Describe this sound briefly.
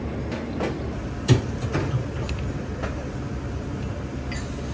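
Restaurant kitchen noise: a steady low hum with scattered clinks and knocks of dishes and utensils.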